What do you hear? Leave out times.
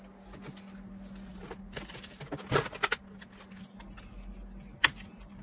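Scattered clicks, knocks and rattles of a cassette boombox being taken apart by hand.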